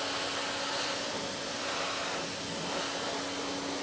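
Giraffe Tools Grandfalls wall-mounted electric pressure washer running, its pump humming steadily under the loud, even hiss of the water jet from a 25-degree nozzle.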